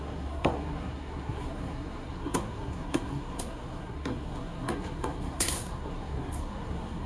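Phillips screwdriver backing screws out of a stainless-steel enclosure: scattered light metallic clicks and ticks, spaced irregularly, with a short scrape about five and a half seconds in.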